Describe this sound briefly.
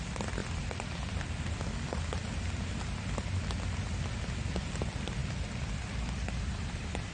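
Steady rain falling, with many separate drops ticking close by and a low rumble underneath.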